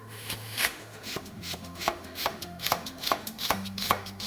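Chef's knife chopping fresh garlic on a wooden cutting board, a run of sharp knocks at about three a second.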